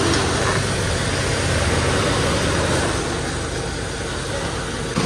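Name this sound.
motor hum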